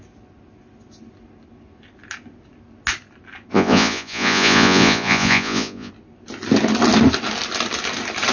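A few light clicks and a sharp tap, then plastic bags crinkling loudly as they are handled and unpacked, in two stretches of a couple of seconds each.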